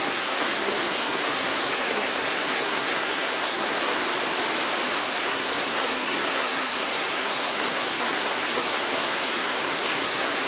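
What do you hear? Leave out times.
Steady rushing and splashing of water in a shallow tank crowded with hybrid magur catfish fry, unchanging throughout.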